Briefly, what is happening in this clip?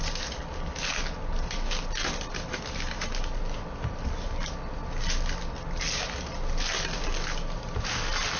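Trading cards and foil pack wrappers handled with gloved hands: a string of short crinkles, rustles and scrapes as packs are opened and cards are slid and stacked.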